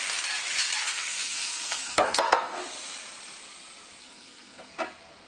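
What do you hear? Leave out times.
Infinity Nado 5 spinning top whirring and scraping on its tip across a plastic battle stadium floor.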